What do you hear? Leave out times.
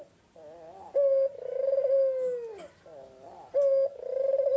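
White red-eyed Barbary dove (puter putih) cooing steadily.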